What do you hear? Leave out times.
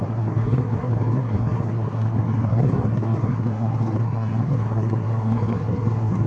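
Steady low drone of a moving vehicle's engine and road noise, heard from inside the vehicle, holding even throughout.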